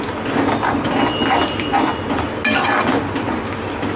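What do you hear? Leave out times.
Metal spoon stirring a runny rajma curry in a metal kadhai, clinking and scraping against the pan at irregular intervals, often two or three clinks in quick succession.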